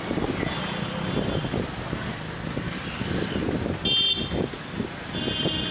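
Street traffic on a wet road: cars and motor scooters passing, with a vehicle horn sounding briefly about four seconds in and again near the end.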